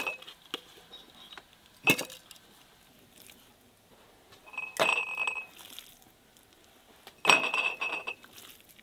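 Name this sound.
glass jars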